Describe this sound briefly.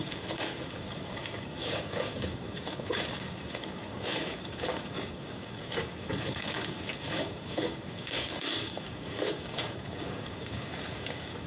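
Hands kneading and squeezing fluffy pink slime mixed with glitter and pearl beads: a run of small clicking pops and crackles as the slime is pressed and folded, with several louder pops.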